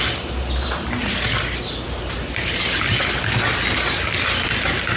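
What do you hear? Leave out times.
Stand-mixer wire whisk, worked by hand, folding flour into a whipped sponge batter in a bowl: soft wet swishing.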